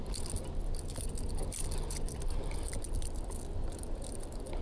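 Wind rumbling on the microphone, with scattered light clicks and rattles from a crankbait and its hooks as the small fish hanging from it is handled.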